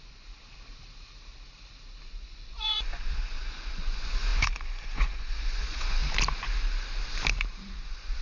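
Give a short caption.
Whitewater rushing and splashing around a kayak running a steep rapid, with sharp slaps of water against the boat and paddle.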